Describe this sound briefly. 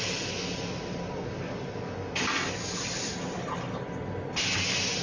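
Stainless-steel railcar toilet flushing.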